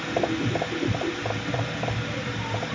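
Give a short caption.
Musique concrète soundtrack.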